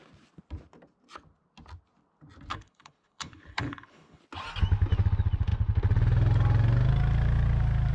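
Light clicks and knocks of handling on the ATV's rack, then a 2022 Honda Rancher's single-cylinder engine starts about four and a half seconds in and runs steadily as the quad pulls away.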